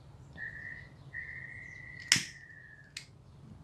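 Sharp clicks of a pocket lighter's flint wheel being struck, the loudest about halfway through, with a faint steady high whistle-like tone held for about two seconds.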